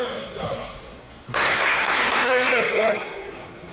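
Badminton rally on an indoor court mat: short high squeaks of shoes on the court in the first second, then a sharp hit about one and a half seconds in, followed by a man's voice calling out as the rally ends.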